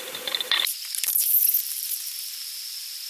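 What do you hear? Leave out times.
Muffled sound from a camera in a waterproof housing sinking on a fishing line: a steady low hum and high whine over a faint hiss, with scattered sharp clicks and crackles.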